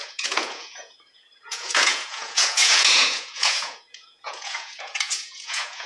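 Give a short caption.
Dog working at a cow-foot bone on a bed of blankets and cardboard.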